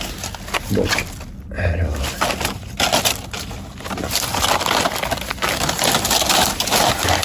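Fibrous Trachycarpus palm stem and leaf bases being pulled and broken apart by a gloved hand: a dense run of crackles and snaps that thickens about two and a half seconds in.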